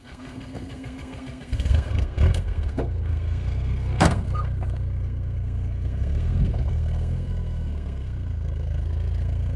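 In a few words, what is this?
engine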